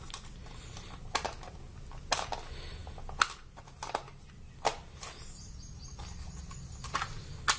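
Scattered sharp clicks and taps of hard plastic, about seven in all, as a plastic remote-control toy quad is handled and gripped in the hands. A low steady hum runs underneath.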